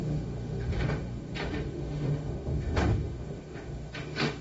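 The last of an Urgos grandfather clock's tubular chimes fading in a low hum. Several clicks and knocks sound as the clock's glass case door is handled and opened, the loudest about three seconds in and another near the end.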